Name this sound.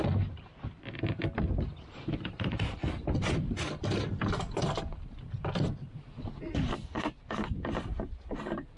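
knocking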